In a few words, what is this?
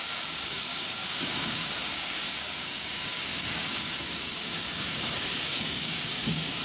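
steam locomotive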